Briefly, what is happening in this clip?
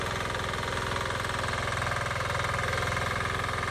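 The 12 hp single-cylinder diesel engine of a Weima BSR 1100 BE walk-behind tiller running steadily under load while its rotary tines till the soil.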